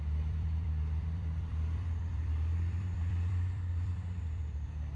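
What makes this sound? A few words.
truck engine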